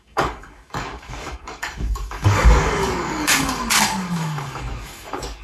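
Shark upright vacuum cleaner's motor winding down after being switched off, its hum falling steadily in pitch over about two seconds, with a couple of sharp clicks midway and lighter knocks of the machine being handled.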